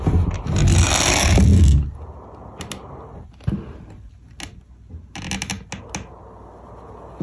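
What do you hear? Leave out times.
Rubbing and scraping handling noise as a gloved hand works a handheld inspection camera and feeds its probe cable through a hole in the ceiling.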